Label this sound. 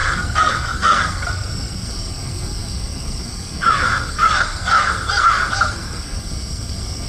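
crow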